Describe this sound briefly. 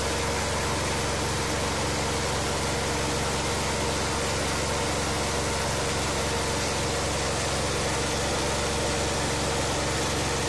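LPG-converted 17 hp GX420-type single-cylinder engine running at a steady speed under load, driving a small rice huller, with the hiss of hulled rice grain pouring through the machine.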